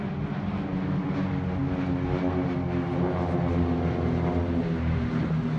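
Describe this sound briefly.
A formation of single-engine propeller aircraft flying over with engines droning.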